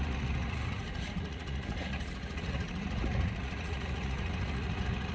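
Swaraj tractor diesel engines running as the tractors work in loose river sand. The engine sound eases off from about half a second in and comes back up after a couple of seconds.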